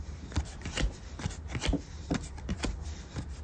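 Baseball trading cards being flipped one by one through the hands: faint, irregular soft ticks of card stock, about a dozen.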